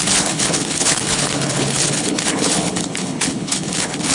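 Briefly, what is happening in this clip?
Packed dirt and dry debris being scraped and pulled out of a metal housing by a gloved hand: irregular rustling and crackling.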